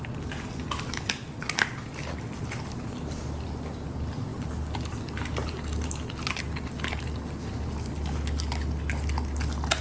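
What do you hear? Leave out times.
Siberian huskies chewing raw chicken feet, with irregular sharp crunches as the bones are bitten through.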